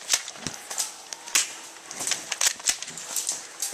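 Airsoft guns firing single shots: about five sharp cracks at irregular spacing, two close together near the start and two more near three seconds in, with a few fainter snaps between.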